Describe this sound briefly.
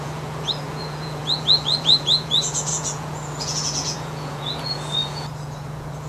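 Small songbirds calling: scattered short, high, buzzy chirps.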